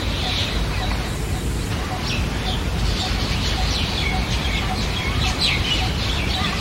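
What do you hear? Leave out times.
Common mynas fighting, with jungle babblers among them: a dense, continuous run of loud, harsh, overlapping screaming calls, over a steady low rumble.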